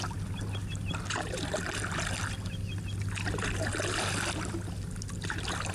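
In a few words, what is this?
boat motor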